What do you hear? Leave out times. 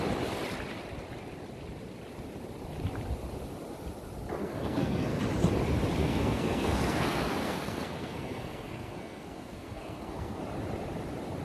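Small sea waves breaking in the shallows and washing up the sand.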